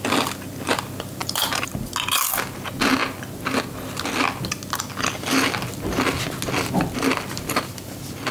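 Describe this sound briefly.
Caramel-coated popcorn being handled and eaten. Hands first break apart sticky clumps in a metal bowl with a dense crackling. After two brief dropouts, a person crunches and chews the popcorn, with sharp crunches at irregular intervals.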